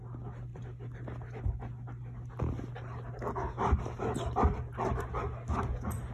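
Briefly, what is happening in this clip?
Dogs panting hard in quick, uneven bursts while an Alaskan Malamute and a Newfoundland puppy wrestle, with occasional knocks and scuffles.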